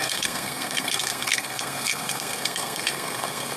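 A small paper spice sachet crinkling and ticking in the fingers as red spice is shaken out of it, in scattered light clicks.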